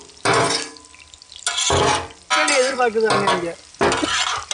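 Metal spatulas scraping and clanking against a large steel plate and iron frying pan as fried fish slices are lifted off and set down. There are about four separate strokes, each with a short metallic ring.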